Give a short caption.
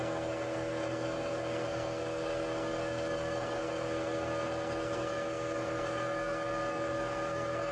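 Electric motor driving a generator, running with a steady whine of several constant tones while a bank of incandescent light bulbs is switched on as load. The pitch holds steady, with no clear slowdown of the motor under the added load.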